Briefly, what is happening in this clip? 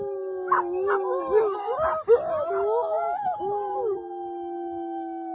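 Two wolf-like dogs howling together with a woman howling along: several long, wavering howls overlap one another, broken now and then by short yelps.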